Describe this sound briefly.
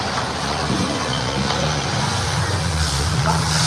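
A vehicle engine running nearby.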